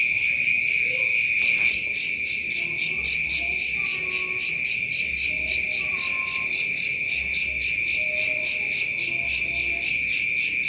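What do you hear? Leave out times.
Night insects chirping.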